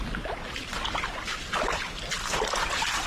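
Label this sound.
water splash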